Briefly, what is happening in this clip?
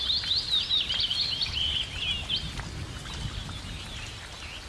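Several songbirds singing at once, fast trilled and chirping phrases over a soft steady hiss.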